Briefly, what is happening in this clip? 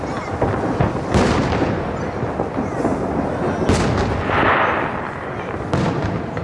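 Aerial firework shells bursting overhead.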